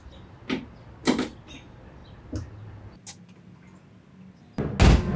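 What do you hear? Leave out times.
Light plastic clicks and knocks as trim and a rubber seal are pressed into place at the front of a 2018 Mazda MX-5 Miata.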